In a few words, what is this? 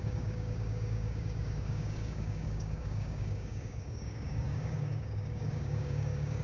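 truck engine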